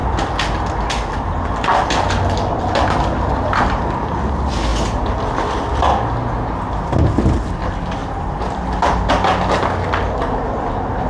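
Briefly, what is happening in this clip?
Scattered knocks and clicks of a road bicycle being handled and laid down on a wet concrete floor.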